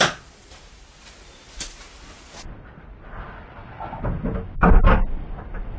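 A door being handled and pulled shut: a sharp click soon after the start and a fainter one about one and a half seconds in, then rustling that builds into two heavy thumps about four and a half seconds in as the door closes.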